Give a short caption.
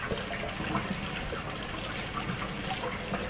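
Running water, like a tap: a steady splashing hiss with many small crackles.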